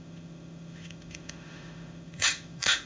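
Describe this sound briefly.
A ring-pull drink can being opened.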